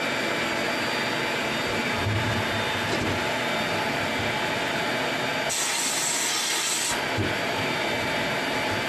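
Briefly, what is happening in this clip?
Abrasive blast cabinet in use: the blast gun sprays media against a rusty steel bracket, hissing in four louder stretches.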